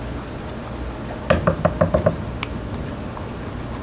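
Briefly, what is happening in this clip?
Hard plastic knocking from the dirty pleated cone filter of a Deerma DX115C vacuum being tapped to shake the dust out during dry cleaning. The knocks come in four quick bursts of three to six taps each, each tap short and ringing.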